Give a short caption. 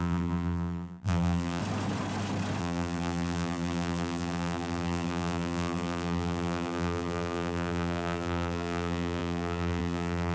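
Rice combine harvester running steadily while harvesting, a constant engine hum.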